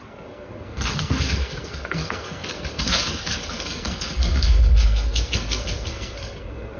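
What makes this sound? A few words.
wrapping paper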